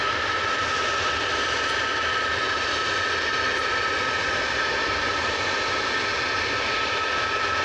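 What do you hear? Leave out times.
Jet engines running at idle: a steady whine with two high held tones over a low rumble. The hiss swells a few times.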